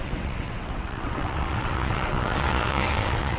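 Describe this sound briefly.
Jet airliner passing low overhead on its landing approach.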